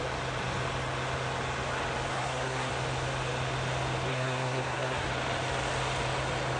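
Farm tractor engine running steadily under load while pulling a weight-transfer sled, its note holding one unchanging pitch.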